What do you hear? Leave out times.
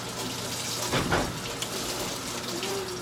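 Kitchen tap running into the sink as it fills with fresh soapy water for washing dishes, a steady hiss of water.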